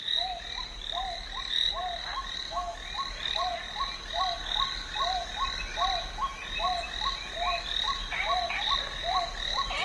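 Frog chorus: short croaking calls repeating about two a second in a steady rhythm, with higher chirping calls above them.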